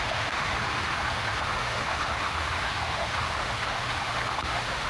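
Small stream of water running and splashing over mossy rocks in a little cascade: a steady, fairly faint rush with many small droplet splashes through it.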